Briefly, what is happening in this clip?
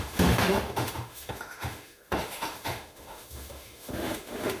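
Raw crab being broken apart by hand: shell pieces crack and clack against a dish in a run of small irregular knocks and clicks.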